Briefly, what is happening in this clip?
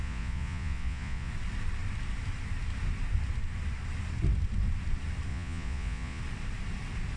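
Inside a bus cruising on an expressway in heavy rain: a steady low rumble of engine and tyres, with a hiss of tyres on the wet road and rain. A brief low thump comes a little past the three-quarter mark.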